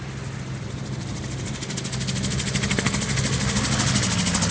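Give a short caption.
MTO Sport autogyro's engine and pusher propeller, growing louder as the gyro runs along the sand and lifts off.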